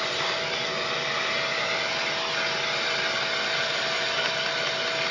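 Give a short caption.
Vacuum cleaner motor running steadily: a rush of air with a constant whine over it.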